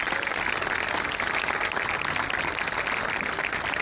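A crowd applauding, many hands clapping at an even, steady level.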